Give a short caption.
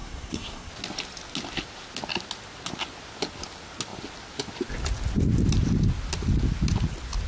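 Footsteps and trekking-pole tips tapping on a rocky dirt trail, heard as irregular sharp clicks.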